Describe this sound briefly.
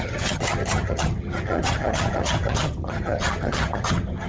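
Chef's knife dicing baby cucumbers on a cutting board.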